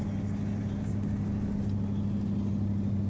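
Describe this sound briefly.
Ford 7.3 IDI diesel engine with its soup bowl deleted, pulling the truck down the road, heard from inside the cab as a steady low drone that grows slightly louder.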